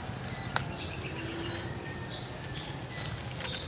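Steady high-pitched chirring of an insect chorus, with one faint click just under a second in.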